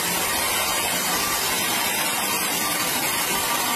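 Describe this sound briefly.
Sawmill band saw running steadily as its blade rips lengthwise through a large log, a continuous even noise with most of its energy high up.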